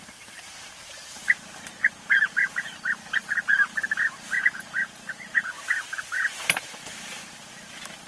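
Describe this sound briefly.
European bee-eaters calling.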